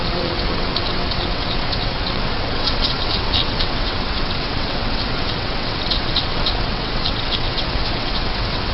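European hedgehog crunching dry kitten biscuits from a dish: quick, crisp clicks in irregular runs over a steady background hiss.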